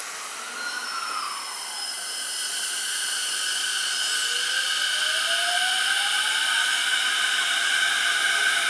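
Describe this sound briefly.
Electric train growing steadily louder along the station platform.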